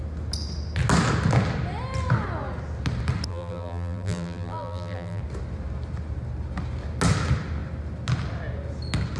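A volleyball being struck and bouncing on a hardwood gym floor: two loud smacks, about half a second in and again about seven seconds in, with smaller knocks of the ball between, ringing in a large gym.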